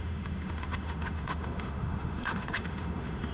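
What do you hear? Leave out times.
Distant diesel-hauled Talgo train running along the line: a faint low rumble that grows slightly. A few sharp clicks or chirps sound over it.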